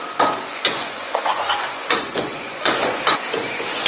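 Metal ladle and spatula clanking against a wok while noodles are stir-fried: sharp strikes roughly every half second over a steady frying sizzle.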